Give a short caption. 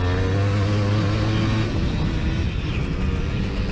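Simson moped's two-stroke single-cylinder engine running hard, heard from on board.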